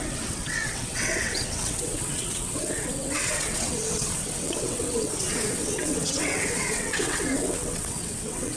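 Pigeons cooing softly in low, wavering calls, with a few short higher calls among them.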